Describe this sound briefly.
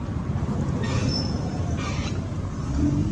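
Road traffic rumbling steadily.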